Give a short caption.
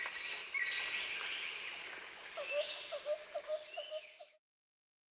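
Several birds chirping and calling.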